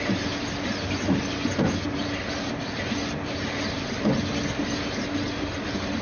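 Cordless drill at part throttle spinning an adjustable stone hone that is stroked up and down inside a Yamaha RD350 two-stroke cylinder bore. The stones grind with a steady hiss, with a few short knocks along the way. This is a first honing pass with 180-grit stones, taking the bore out to piston clearance and leaving a crosshatch.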